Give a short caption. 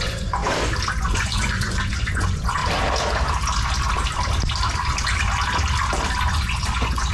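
Engine coolant draining out of a car radiator, running and splashing steadily into a plastic bucket.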